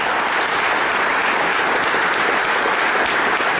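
Audience applauding steadily, with one pair of hands clapping close by.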